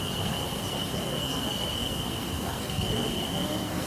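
Crickets trilling: one steady, continuous high trill, with a fainter, higher chirp repeating about three times a second for the first second and a half. There is a brief soft thump about three seconds in.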